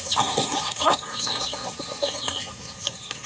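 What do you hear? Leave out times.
Domestic chickens clucking softly while they peck at a feed bowl, with sharp clicks of the pecking.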